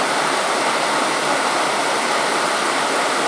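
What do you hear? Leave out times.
Steady rushing of a stream: an even, unbroken wash of water noise.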